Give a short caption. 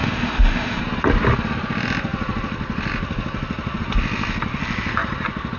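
Honda XR 250 Tornado's air-cooled single-cylinder four-stroke engine running at low revs on a rough trail, with repeated knocks and clatter as the bike bounces over loose stones. Sugarcane leaves swish against the helmet now and then.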